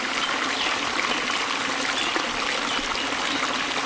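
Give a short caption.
Steady rushing noise like running water.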